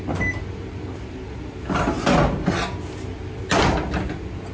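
Kitchen handling noises: a few knocks and clatters of things being moved and set down, the sharpest about three and a half seconds in.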